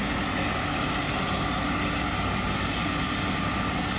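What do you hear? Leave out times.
Diesel farm machinery running: a Claas Jaguar 940 forage harvester chopping maize and blowing it into a tractor-drawn silage wagon.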